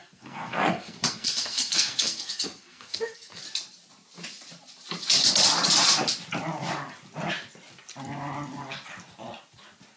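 Two whippets play-fighting: bursts of growling mixed with scuffling, with a quieter lull around the middle.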